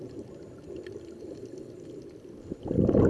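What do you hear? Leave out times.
Scuba regulator breathing underwater.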